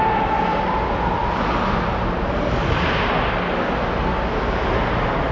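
Steady background noise of an ice hockey arena during play: a continuous rumbling hum with no distinct impacts.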